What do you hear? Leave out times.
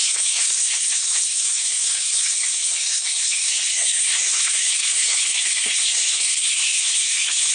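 Pieces of fish sizzling as they deep-fry in hot oil in an aluminium kadhai: a dense, steady hiss full of crackling pops as the oil spatters.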